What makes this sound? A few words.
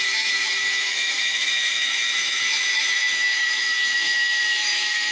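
angle grinder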